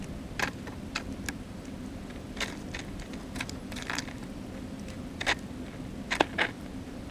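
Small birds pecking at scattered seed on snow right beside the camera: irregular sharp taps and clicks, the loudest cluster near the end.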